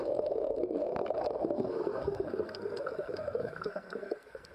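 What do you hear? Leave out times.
Water noise picked up by an underwater camera.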